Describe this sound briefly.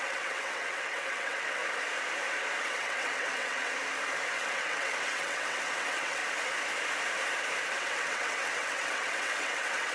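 Steady road and engine noise inside a moving car's cabin, holding an even level at a steady cruising speed.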